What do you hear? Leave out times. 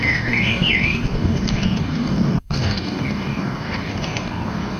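A blackbird bathing in a shallow pool, splashing water and fluttering its wings.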